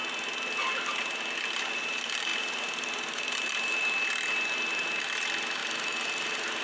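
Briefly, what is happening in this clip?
Garden tractor and farm tractor engines idling steadily, with a thin steady high whine above the engine hum.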